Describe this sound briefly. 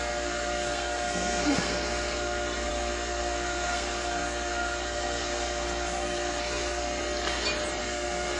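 Electric potter's wheel running with a steady hum.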